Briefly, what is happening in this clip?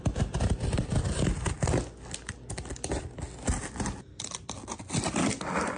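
Parcel packaging being torn open and crinkled by hand: irregular rustling, tearing and clicking in uneven bursts.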